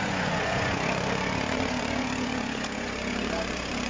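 Quad bike (ATV) engine running at low revs close by, a steady idle-like sound with small changes in pitch.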